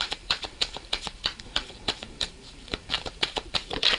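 A deck of oracle cards being shuffled by hand: a faint, irregular run of quick clicks of card on card.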